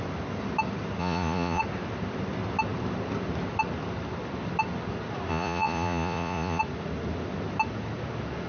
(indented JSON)
{
  "title": "Lexington Ave, New York, NY, USA - Audible Crosswalk Signal, NYC",
  "date": "2022-03-28 11:15:00",
  "description": "Audible crosswalk signal at Lexington Ave, Manhattan.",
  "latitude": "40.75",
  "longitude": "-73.98",
  "altitude": "15",
  "timezone": "America/New_York"
}